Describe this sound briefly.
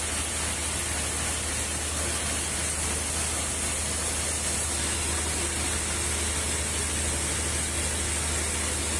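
Large stationary band sawmill running while a big trembesi log is sawn, a steady low hum under a broad hiss.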